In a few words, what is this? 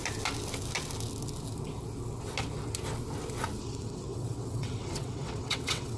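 pork crackling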